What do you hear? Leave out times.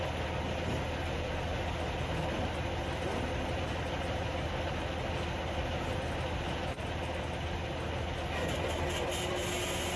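Steady machinery drone with a low hum, from the milk pickup equipment at the milk house.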